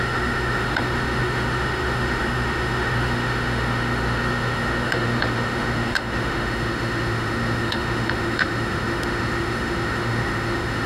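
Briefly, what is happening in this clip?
Motorcycle engine running steadily at cruising speed, recorded from the bike itself, with sharp clicks and knocks at irregular intervals, a score or so of them.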